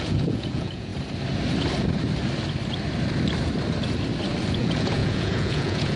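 Steady low rumble of a moving rickshaw, with wind buffeting the microphone.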